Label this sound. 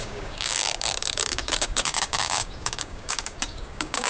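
tape and stretch wrap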